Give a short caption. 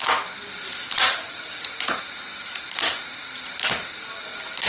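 Trading cards being handled one at a time.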